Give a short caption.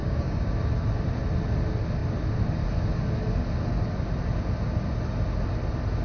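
Steady low rumble inside the cabin of an Airbus A320neo on the ground, the aircraft's machinery and cabin air running at a constant level with a few faint steady tones above it.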